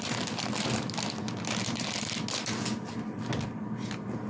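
Plastic toy packaging crinkling and rustling as it is handled, in quick irregular crackles that thin out after about three seconds.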